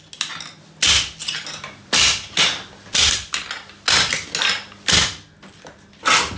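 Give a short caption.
Rubber safety boots stomping on a hard plastic toy on a tiled floor.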